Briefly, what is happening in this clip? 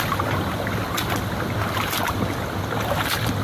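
The North Face Back To Berkeley III hiking boots splashing step by step through a shallow stream, over the steady rush of the flowing water.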